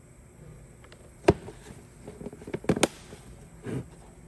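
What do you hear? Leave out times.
Hand tools being picked up, moved and set down in a toolbox drawer: a string of separate sharp clacks and knocks at uneven intervals.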